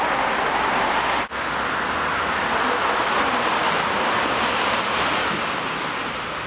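Steady rushing background noise, broken for an instant about one and a half seconds in.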